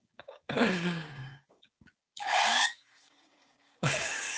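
People laughing in three short bursts, with pauses between them.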